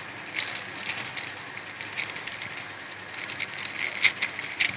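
Thin clear plastic sheet crinkling in small irregular crackles as fingers press dough balls flat beneath it.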